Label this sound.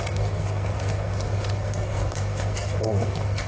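cardboard box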